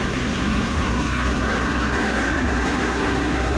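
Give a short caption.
Predator 9000 portable generator's engine running at a steady speed, an even hum.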